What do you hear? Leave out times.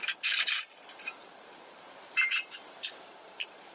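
Metal camp cookware clinking.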